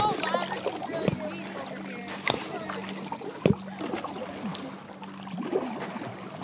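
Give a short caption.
Paddle strokes splashing and dripping in lake water close by, with occasional sharp knocks, under faint voices.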